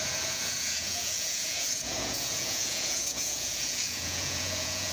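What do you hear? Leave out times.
CNC metal-spinning lathe running, its forming roller pressing a spinning metal blank over the mandrel to shape a cake pan.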